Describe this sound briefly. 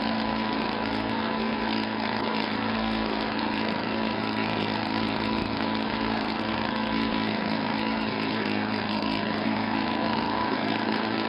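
Rebuilt Saito 50 four-stroke glow model engine running on a test stand, spinning an 11x7 propeller. It is set very rich for running in a new piston ring and has a rich, blubbering note.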